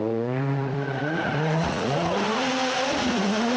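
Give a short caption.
Rally cars driving hard past at speed, one after another, engines revving high. The engine pitch climbs through the gears and swoops down sharply as each car passes close by.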